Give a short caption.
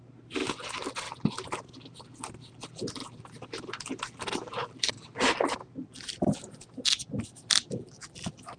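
Stacks of trading cards in plastic sleeves being handled and shuffled: crinkly rustling with small clicks.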